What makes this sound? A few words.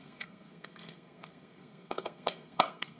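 spanner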